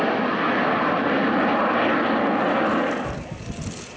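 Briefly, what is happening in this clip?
Avro Vulcan XH558's four Rolls-Royce Olympus turbojets on a low flypast: a loud jet roar with a high, steady whine.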